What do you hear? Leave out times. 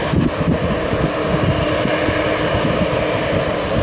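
Rolls-Royce Trent 1000 turbofans of a Boeing 787-8 Dreamliner at climb power just after takeoff: a broad jet roar that slowly fades as the aircraft climbs away.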